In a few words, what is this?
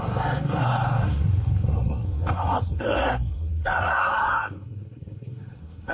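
motorcycle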